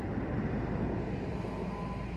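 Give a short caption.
Twin-engine narrow-body jet airliner climbing overhead.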